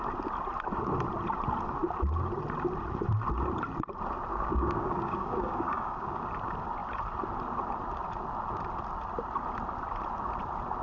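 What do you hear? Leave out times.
Underwater sound picked up through a sealed waterproof camera.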